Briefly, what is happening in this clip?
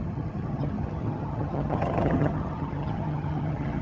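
Steady low outdoor rumble with a few faint high chirps.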